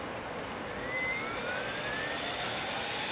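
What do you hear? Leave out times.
Thunder Tiger E720 radio-controlled helicopter spooling up.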